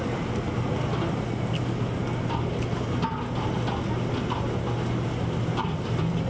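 Commercial kitchen background noise: a steady low machine hum under a constant wash of noise, with scattered light clicks and clatter.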